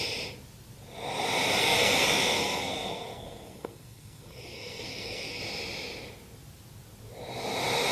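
A woman breathing slowly and faintly through the nose, each breath a soft hiss lasting one to two seconds. One breath fades out about half a second in, a longer one follows, a fainter one comes near the middle, and another begins near the end. There is a tiny click just after the middle.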